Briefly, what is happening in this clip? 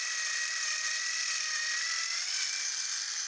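Old Black & Decker electric screwdriver's small DC motor and gearbox running with a loud, steady high whine.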